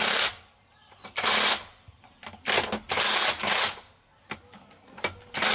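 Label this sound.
impact wrench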